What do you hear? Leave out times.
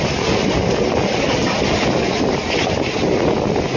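Steady wind buffeting the microphone and the sea washing against a small fishing boat in rough water, with a few faint knocks.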